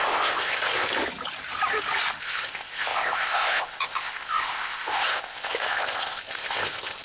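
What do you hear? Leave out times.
Tap water trickling into a plastic basin and leafy greens being swished and handled in it, with small splashes.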